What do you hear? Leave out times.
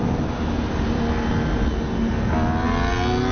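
Inline-four sport motorcycle engine pulling hard under the helmet microphone's heavy wind rush.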